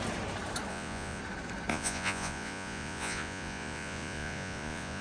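2.5-ton Payne PH14 heat pump outdoor unit shutting down: the compressor's low hum and the fan's rush of air drop away right at the start, leaving a quieter steady mechanical hum with a faint whine. A few light clicks come about one and a half to three seconds in.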